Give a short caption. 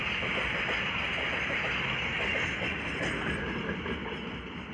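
Loaded container freight wagons rolling past at speed, wheels clattering steadily on the rails.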